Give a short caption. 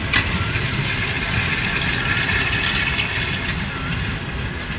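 Passenger train coaches rolling past on steel rails, the wheels running with frequent clicks over the track.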